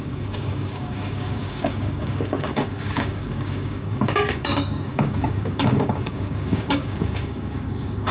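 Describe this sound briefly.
A metal bowl and utensil clinking and knocking as the rest of the ingredients are scraped into a plastic food-chopper bowl.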